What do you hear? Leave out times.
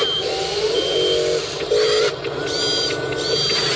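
Electric drive and lift motors of a toy RC wheel loader whining through their gearboxes as it drives and raises its bucket. Short beeps and rising whines come and go over a steady hiss.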